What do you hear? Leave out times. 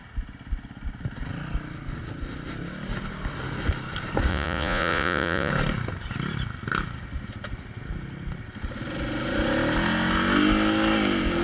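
Honda ATV engine running quietly with a rapid ticking.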